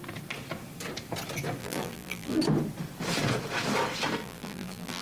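Scattered light clicks, knocks and rustling as sports bags and gear are handled in a tiled locker room, with a louder knock about two and a half seconds in.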